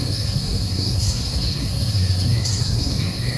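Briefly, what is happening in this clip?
Outdoor ambience.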